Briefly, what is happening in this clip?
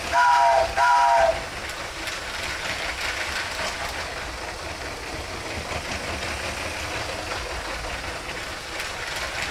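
Battery-powered Lego City passenger train running on plastic track, a steady whirring rumble of motor and wheels.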